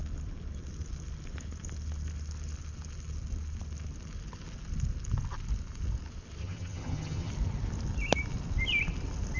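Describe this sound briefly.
Morel mushrooms sizzling as they fry in oil in an aluminium mess-kit pan, with light clicks of a fork turning them.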